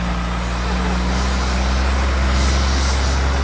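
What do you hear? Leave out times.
Aérospatiale Gazelle helicopter's turbine running steadily on the ground.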